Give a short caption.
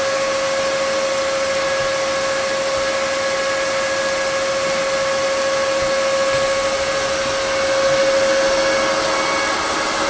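TIG welding arc from a Lincoln Sprinter 180Si inverter welder on high-frequency start at about 100 amps, running on thin 14-gauge sheet with the current worked by a foot pedal: a steady hiss with a constant hum.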